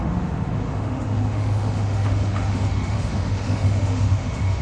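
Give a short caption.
Road traffic noise.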